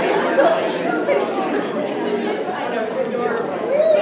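Several voices talking at once, echoing in a large hall.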